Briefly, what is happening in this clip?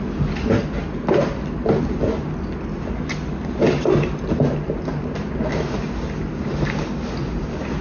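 Metal chopsticks handling sauce-coated tteokbokki rice cakes on a plate.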